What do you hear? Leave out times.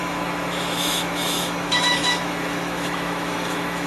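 Steady low hum of room tone.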